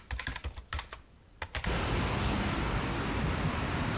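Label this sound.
street ambience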